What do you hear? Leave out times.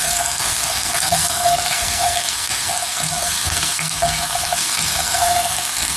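Carrot slices and peas frying in butter in a pan: a faint, steady sizzle with scattered small crackles.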